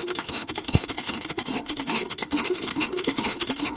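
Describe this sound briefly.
Small single-cylinder stationary engine driving a homemade water pump, running steadily with a fast, even ticking knock.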